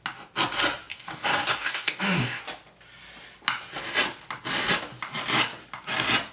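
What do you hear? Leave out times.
Hand gouge cutting into a plywood woodcut block.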